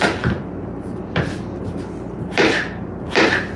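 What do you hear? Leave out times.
Kitchen knife dicing potatoes on a cutting board: about twenty short, sharp knocks of the blade hitting the board at an uneven pace.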